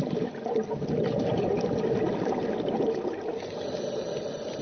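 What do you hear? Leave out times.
Scuba diver breathing through a regulator, five breaths.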